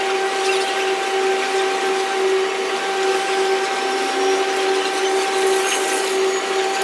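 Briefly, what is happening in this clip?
Steady machine hum with a constant pitched drone and an even hiss of moving air: commercial laundromat dryers and washers running.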